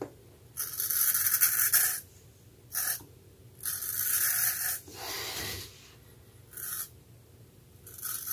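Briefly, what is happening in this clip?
Hollow-ground straight razor scraping through one day's stubble under shaving lather, in a long series of short strokes with brief pauses between them.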